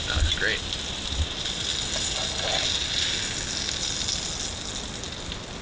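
Oil and butter sizzling faintly and steadily in a frying pan around the fried smallmouth bass fillets, the heat just switched off. Two soft knocks come about half a second and a second in.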